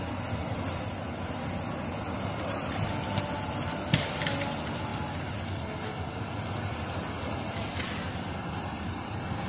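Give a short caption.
Caterpillar 525D grapple skidder's diesel engine running steadily under work, with a wavering whine over it. A few sharp knocks break through.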